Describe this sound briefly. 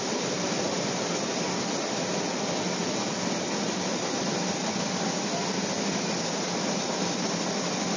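Steady, even machine whir and hiss of a TGI Aurelia Elite two-colour printing press and its vacuum pump running, with no strokes or pauses.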